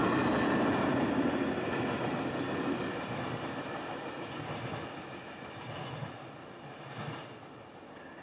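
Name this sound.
freight train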